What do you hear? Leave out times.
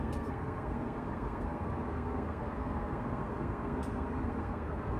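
Steady cabin roar of an Airbus A330-900neo airliner in cruise, engine and airflow noise heard from inside the cabin, with a few faint clicks now and then.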